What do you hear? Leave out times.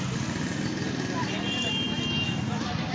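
Motorcycle engine running at low street speed through traffic.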